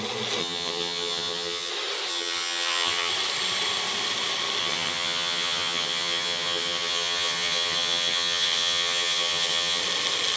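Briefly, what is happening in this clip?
Magic Bullet blender motor running steadily, blending a thick mix of cream cheese, milk, flour and garlic into a sauce.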